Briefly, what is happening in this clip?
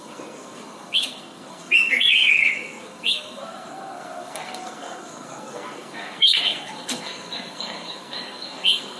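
Red-whiskered bulbul singing in short bursts.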